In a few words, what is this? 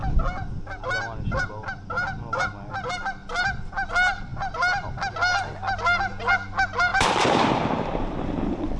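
goose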